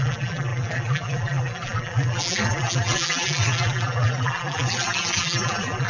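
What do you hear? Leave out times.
Tap water running into a stainless steel sink, the splashing swelling and easing as a young chimpanzee moves its hands in and out of the stream. A steady low hum runs underneath.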